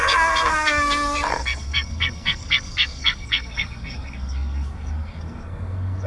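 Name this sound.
birds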